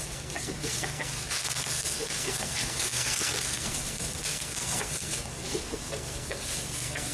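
Backyard chickens, hens with a rooster among them, clucking in short scattered notes as they forage, with rustling in the dry pine straw that is busiest about one and a half to three and a half seconds in.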